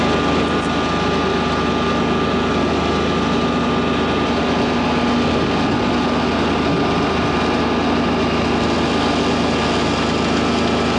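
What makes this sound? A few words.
vacuum excavator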